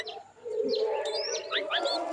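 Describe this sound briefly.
Bulbul nestlings begging.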